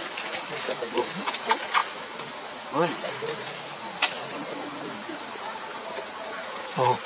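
Steady high-pitched drone of insects, with a few faint, short wavering calls in the background about two and a half and six and a half seconds in.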